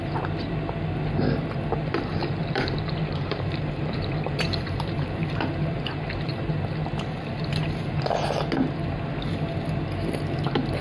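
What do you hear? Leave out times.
A toddler eating: faint chewing with a few sharp clicks of a metal spoon against ceramic dishes.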